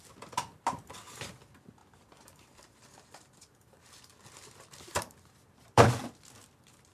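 Cardboard trading-card hobby box being handled and opened: soft taps, light plastic-wrap crinkling and the rustle of a pack being drawn out. About five and a half seconds in comes one louder thump, the loudest sound here.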